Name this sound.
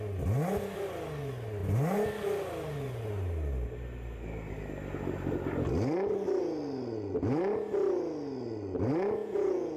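car exhaust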